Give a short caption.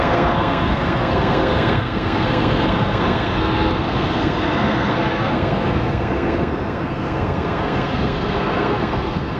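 Boeing 767-300ER's twin jet engines running as the airliner rolls along the runway: a loud, steady rush.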